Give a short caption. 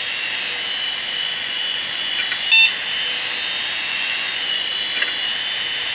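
Damaged Quantum hard drive, lid off, spinning up with a rising whine that settles into a steady high-pitched whine.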